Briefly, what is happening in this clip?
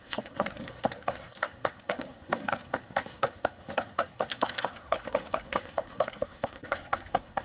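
Kitchen knife chopping on a thick round wooden chopping board.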